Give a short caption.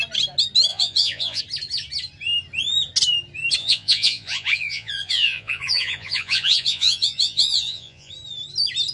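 Oriental magpie-robin singing loudly and without pause.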